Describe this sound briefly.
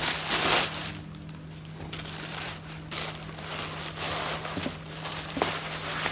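Packaging wrap crinkling and rustling in repeated bursts as sneakers are handled and unpacked from a cardboard shoebox.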